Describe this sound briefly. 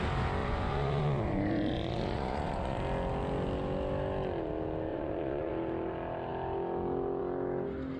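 V8 car engine and exhaust accelerating from a stop, its pitch climbing and dropping back at several upshifts, with wind rushing over the microphone.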